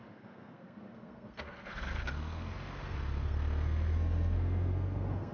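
A click, then a car engine starting and running, its low rumble swelling for a few seconds before stopping abruptly near the end.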